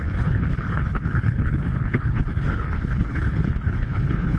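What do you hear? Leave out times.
Freefall wind rushing over the camera's microphone in a skydive: a loud, steady rush.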